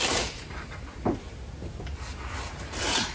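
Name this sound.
pen writing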